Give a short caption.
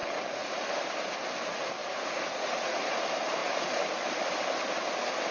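Water spilling in a sheet over the rim of a domed fountain stone into a churning pool: a steady rushing splash.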